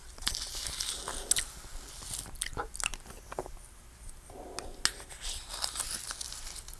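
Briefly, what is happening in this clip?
Someone eating ice cream with a plastic spoon from a paper cup: wet mouth and chewing sounds, with many short sharp clicks from the spoon and lips.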